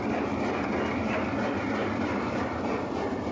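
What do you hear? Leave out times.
Rake of railway passenger coaches, Pullman cars and West Coast Railways coaches, rolling past at speed: a steady rumble of steel wheels on the rails with a clickety-clack over the joints.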